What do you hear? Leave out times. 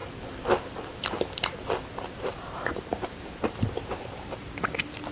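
Crunchy crackers bitten and chewed close to the microphone.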